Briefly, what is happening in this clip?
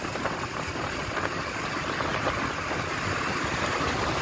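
Steady wind rush and road noise from riding a motorbike at speed, the wind buffeting the microphone, with a few stronger gusts.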